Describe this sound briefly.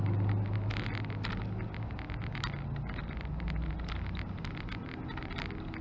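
A small wheeled vehicle carrying the camera rolls along a paved sidewalk, rattling and clicking sharply many times over the pavement, over a low rumble of street traffic that swells and fades.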